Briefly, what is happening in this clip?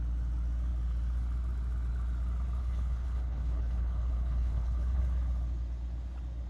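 A Ferrari 488's twin-turbo V8 running at low revs as the car pulls slowly away, with a steady hum.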